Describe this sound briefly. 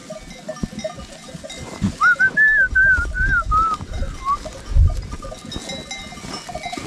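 A grazing flock of goats and sheep with bells clinking steadily. Two high wavering calls stand out.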